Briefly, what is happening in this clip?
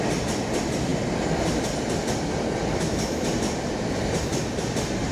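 Long train of mineral hopper wagons rolling past at speed: a steady rumble of steel wheels on rail with a clickety-clack over the rail joints.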